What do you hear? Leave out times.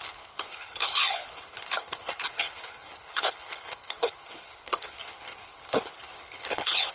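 Metal spatula scraping and clinking against a metal wok as frog pieces and leaves are stir-fried.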